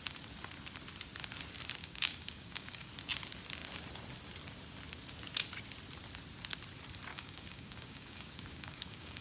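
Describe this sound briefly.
Brushwood campfire crackling, with scattered sharp pops and snaps.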